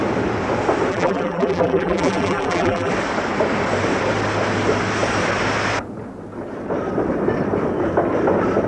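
Steam train running on rails, a steady rumble with wheels clicking over the rail joints. The sound drops away suddenly about six seconds in, then the clicking wheels come back about a second later.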